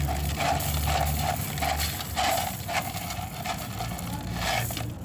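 Coarse orchid potting mix of crushed gravel and charcoal poured from a black plastic nursery pot into a clay pot: a continuous rattle of small hard pieces tumbling and clicking, which stops shortly before the end.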